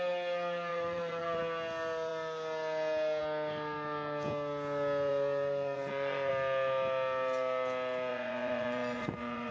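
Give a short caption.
SAD 4 kW fire-station alarm siren sounding the call-out for the volunteer fire brigade.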